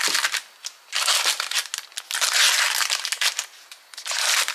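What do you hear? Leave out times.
Plastic snack packets, a puffed-snack bag and fig bar wrappers, crinkling as they are handled and set into a drawer. The crinkling comes in several bursts with short pauses between them.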